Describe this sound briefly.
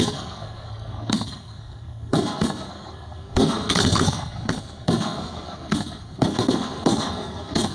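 Aerial display fireworks going off.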